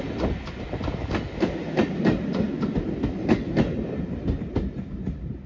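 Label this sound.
steam train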